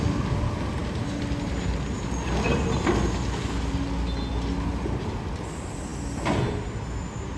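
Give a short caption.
Road traffic rumbling past, mixed with a Liebherr high-reach demolition excavator breaking concrete out of a building.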